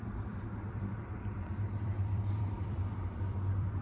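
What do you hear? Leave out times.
Steady low hum inside a Nissan Pathfinder's cabin, with a faint higher tone above it.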